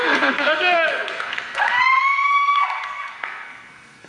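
Excited shouting voices and a flurry of sharp clacks during a longsword exchange, then, about two seconds in, a single long high-pitched call held steady for about a second as the exchange is stopped.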